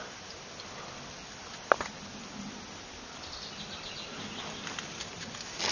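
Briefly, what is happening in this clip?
Steady high-pitched trilling chorus of insects.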